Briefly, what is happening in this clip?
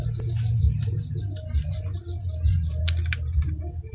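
Hard plastic parts of a toy action figure clicking and rubbing as it is handled and its arms are folded: a few sharp clicks among soft handling noise, over a steady high chirping in the background.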